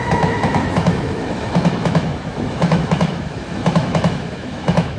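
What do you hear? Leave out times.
Electric passenger train passing close by. A rising rumble and steady whine build as it approaches.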